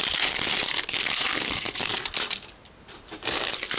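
Foil trading-card pack being torn open and crinkled in the hands: dense, rapid crackling for about two and a half seconds, then quieter scattered rustling as the cards come out.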